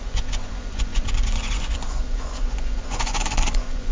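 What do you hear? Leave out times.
HB graphite pencil scratching across drawing paper in many short, irregular strokes, shading and sketching.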